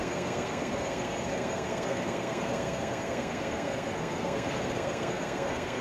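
Steady outdoor background noise at an open railway station platform, with no train passing. A faint, high, rapidly pulsing tone runs through it.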